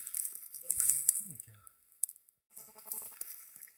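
Short non-word vocal sounds from a person: a falling-pitch exclamation about a second in, and a held, wavering tone near the end.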